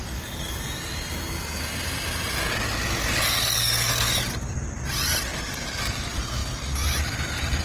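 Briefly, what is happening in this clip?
Tyco 1/8-scale RC go-kart driving, its small electric motor and gears whirring with a faint whine that rises and falls as it speeds up and slows.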